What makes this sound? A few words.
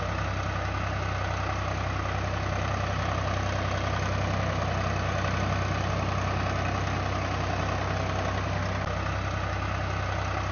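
tractor engine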